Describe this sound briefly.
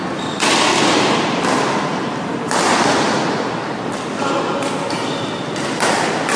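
Badminton rackets striking shuttlecocks.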